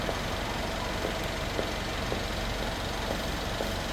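Honda CB1300 Super Four's inline-four engine idling steadily through a Nojima FASARM full exhaust.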